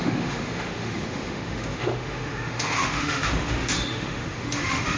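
Royal Enfield Classic's single-cylinder engine starting up and running at a steady idle, its carburettor freshly cleaned after flooding with petrol. A few sharp knocks sound over it about two to four seconds in.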